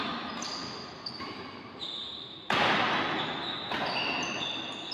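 Badminton rackets striking a shuttlecock in a doubles rally: several sharp hits about a second apart, the loudest about two and a half seconds in, each ringing on in a large hall. Short high squeaks, as of court shoes on the floor, sound between the hits.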